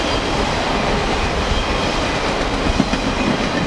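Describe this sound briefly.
Freight train of enclosed autorack cars rolling past close by: a steady, continuous rumble and clatter of steel wheels on the rails, with thin high squealing tones from the wheels over it.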